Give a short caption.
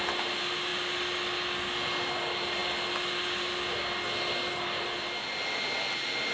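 National Capsule vintage bagless canister vacuum cleaner switched on, its motor whining up to speed on its high setting and running steadily with a rushing airflow as the carpet nozzle is pushed over plush pile carpet.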